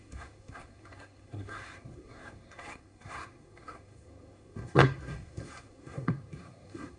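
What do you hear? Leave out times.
Silicone spatula scraping and stirring dry semolina, desiccated coconut and milk powder around a nonstick frying pan as they are dry-toasted until golden: an irregular run of soft scrapes and rubs.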